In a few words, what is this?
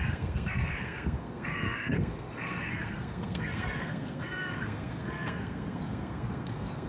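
crow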